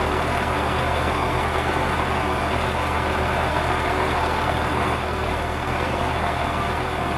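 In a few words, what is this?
truck engine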